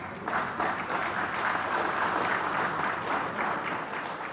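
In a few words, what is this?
applause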